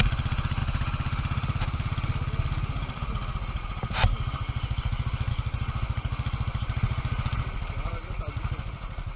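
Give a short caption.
Royal Enfield Electra 350 twin-spark single-cylinder engine running steadily as the bike is ridden along a rough dirt trail.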